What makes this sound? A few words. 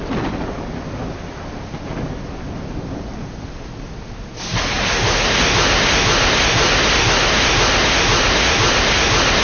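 rocket launch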